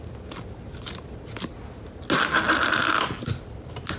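Thick, glossy white slime, a little sticky, being poked and squished by hand in a plastic tub: scattered sticky clicks and crackles, with a louder stretch of squishing a little past two seconds in that lasts about a second.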